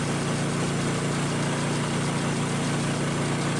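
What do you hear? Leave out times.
Wood-Mizer LT15 sawmill's engine running steadily, driving the spinning band-saw blade.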